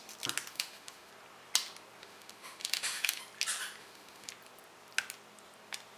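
The wrapper of a strawberry Turkish taffy bar crinkling and tearing as it is opened and handled, in a run of irregular sharp clicks and short crackles.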